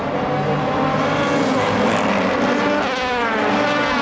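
Several DTM touring cars' V8 racing engines running hard, their overlapping engine notes sliding up and down in pitch as the cars accelerate and pass, one of them pulling out of the pit lane.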